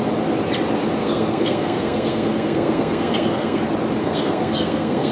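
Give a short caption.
Birds chirping in short, high calls, about a dozen spread through, over a steady low hum of background noise.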